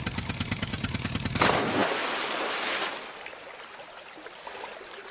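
A fast, even rattle, then a plastic toy tractor and trailer splashing into a muddy pond about one and a half seconds in. The splash is followed by churning water that fades to faint bubbling.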